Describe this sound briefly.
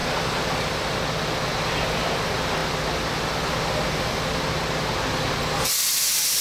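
A heavy diesel engine running with a steady low rumble.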